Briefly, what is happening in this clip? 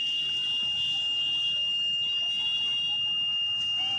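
Passenger coaches of an intercity train rolling past close by, wheels clicking rhythmically over the rail joints.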